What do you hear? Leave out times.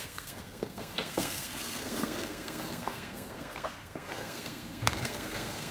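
Irregular slaps, knocks and scuffs of dancers' hands and shoes against a rough concrete wall, over a steady noisy room background.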